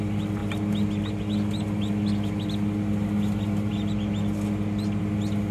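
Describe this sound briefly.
Newly hatched ducklings peeping in quick, repeated short calls over a steady low electrical hum.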